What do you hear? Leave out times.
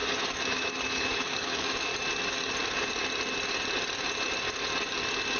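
KitchenAid Classic Plus stand mixer running steadily on high, its wire whisk beating egg whites in a stainless steel bowl toward stiff peaks; an even motor whir with a constant high whine.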